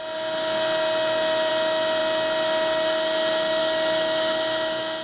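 Table-mounted router running steadily with a pattern-routing bit, trimming the edge of a round plywood-and-veneer tabletop that is guided against the bit's bearing. The sound is a steady high whine over a hiss. It fades in at the start and fades out near the end.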